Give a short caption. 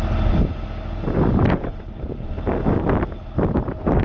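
Wind buffeting the microphone in repeated gusts.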